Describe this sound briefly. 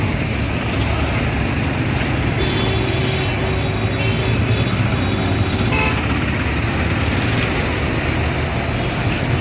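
Busy city street traffic: the running engines of passing cars, buses, trucks and motor scooters.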